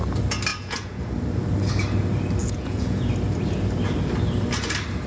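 A few light metallic clinks about half a second in, and again about four and a half seconds in. Birds chirp faintly in between.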